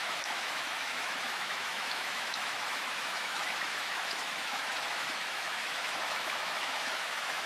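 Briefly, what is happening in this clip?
Steady rain falling, an even hiss with a few sharper single drop sounds here and there.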